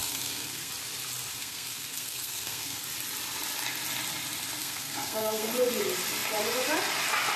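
Mixed winter vegetables sizzling in hot oil in a metal kadai, with a steady frying hiss as bottle-gourd stems and leaves are tipped in on top.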